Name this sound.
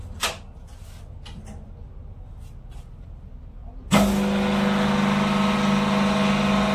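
crimping machine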